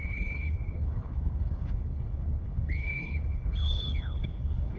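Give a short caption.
Shepherd's whistle commands to a working sheepdog.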